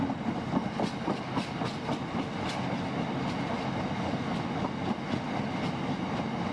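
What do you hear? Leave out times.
Class 60 diesel-electric freight locomotive running past under power.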